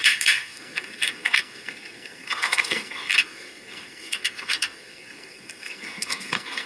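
Scattered light clicks and taps, in small clusters with quiet gaps between, from a hot glue gun being worked and a plastic waste pipe being handled.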